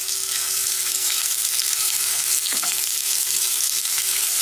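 Sliced onion hitting a little hot oil in a non-stick frying pan and sizzling steadily as it is stirred with a spatula. There is a clack as the onion is tipped in at the start, and the spatula knocks against the pan near the middle and again at the end.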